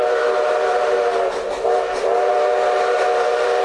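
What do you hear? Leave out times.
Ex-Canadian National Mikado steam locomotive #3254 working steam with a steady, rhythmic exhaust chuff that grows louder as it approaches.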